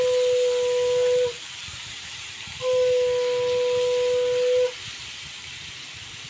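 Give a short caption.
Raw mutton sizzling in hot oil in a pan, a steady hiss.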